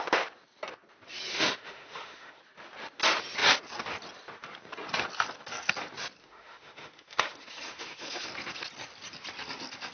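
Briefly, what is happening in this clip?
Galvanized steel ceiling sheet scraping and rubbing in short, irregular strokes as it is cut and worked around a ceiling opening.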